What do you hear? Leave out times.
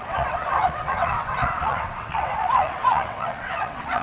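A pack of hunting dogs barking and yelping over one another in a dense, unbroken chorus, the dogs giving tongue as they chase wild boar.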